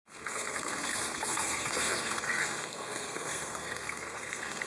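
Water trickling steadily into an aquaponics fish pond, with a short high chirp about two and a half seconds in.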